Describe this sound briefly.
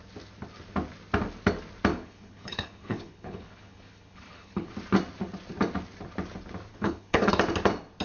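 Metal balloon whisk mixing flour and cocoa powder into chocolate cake batter in a glass bowl, its wires clinking and scraping against the glass.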